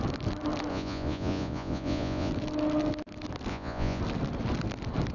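An Indian Railways EMU local running at speed, with loud rushing wind and track noise at the open doorway and wind buffeting the microphone. A steady low hum runs through the first half, and the sound breaks off for an instant about halfway through.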